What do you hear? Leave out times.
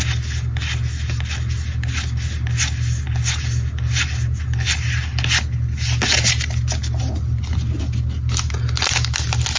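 Magic.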